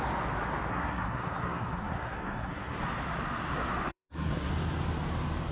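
Road traffic noise: a steady rush of passing vehicles' tyres and engines. It drops out abruptly for a split second about four seconds in, then comes back with a low, steady engine hum underneath.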